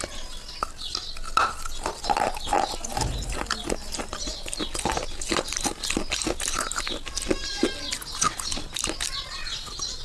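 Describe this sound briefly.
A person biting and chewing crunchy food close to the microphone: a rapid run of sharp crackles and crunches, coming in louder bouts with each mouthful.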